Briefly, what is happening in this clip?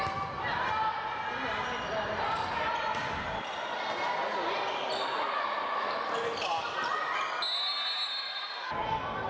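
Indoor volleyball play in an echoing sports hall: players' voices calling and shouting over repeated sharp thuds of the ball being struck.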